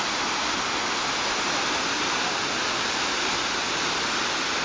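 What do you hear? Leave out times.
Iguazu Falls: large waterfalls pouring over the cliffs, a loud, steady rush of falling water that does not change.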